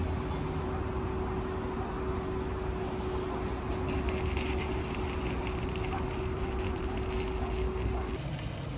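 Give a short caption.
Steady low rumble for about the first two-thirds.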